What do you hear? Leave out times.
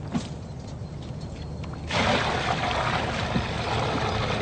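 Water poured from a bucket into a stone well trough.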